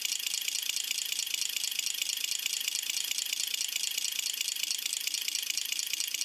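Six large 12V relays clicking rapidly one after another in an Opel Omega A inline-six firing order, together making a steady engine-like chatter. The clicking stops abruptly about six seconds in, leaving a faint steady hum.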